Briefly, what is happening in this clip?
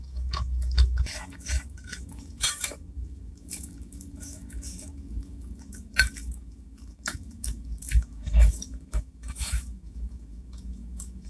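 Close-miked chewing and mouth sounds of someone eating small chicken meatballs in chili broth, with a metal spoon clinking and scraping on the plate. The sounds come as sharp, irregular clicks and snaps.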